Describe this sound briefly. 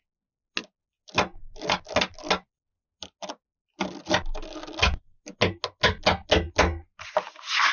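Small magnetic balls clicking sharply as they snap onto one another, often in quick runs of many clicks, with a few longer bursts of clatter as blocks of balls are pressed onto a larger panel.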